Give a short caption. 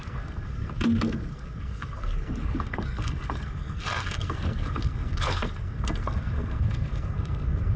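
Paddles dipping and splashing at the sides of a small wooden outrigger canoe, in uneven strokes, over a steady low rumble of wind on the microphone.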